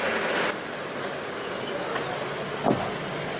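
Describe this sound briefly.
Jaguar E-Pace running steadily, with three short sharp knocks.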